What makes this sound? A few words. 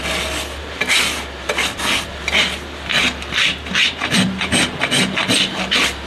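hoof rasp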